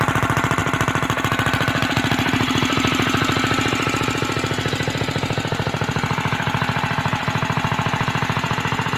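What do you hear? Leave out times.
Built Predator 212cc single-cylinder four-stroke engine on a custom minibike, running steadily with a rapid, even chugging from its exhaust.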